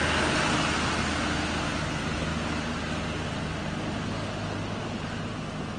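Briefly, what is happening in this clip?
A truck drives past through deep floodwater, its engine running and the water rushing and splashing around its wheels.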